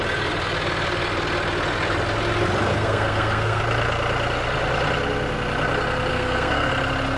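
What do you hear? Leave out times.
John Deere utility tractor's diesel engine running steadily as the tractor pulls away towing a hay mower.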